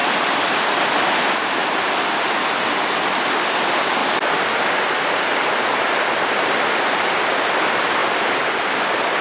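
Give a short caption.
River rapids rushing: fast whitewater pouring over rocks in a steady, loud rush, with slight shifts in tone a few times.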